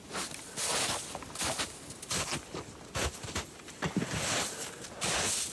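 Footsteps in snow and handling noises: a scatter of short, uneven crunches and soft knocks.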